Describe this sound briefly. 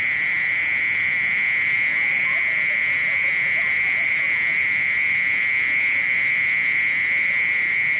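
Oriental mole cricket (Gryllotalpa orientalis) singing at 27 °C: a continuous, even trill.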